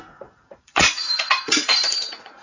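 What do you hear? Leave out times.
Shop press forcing a needle bearing out of an Eaton supercharger's rear housing: a run of creaks and clicks as it loads up.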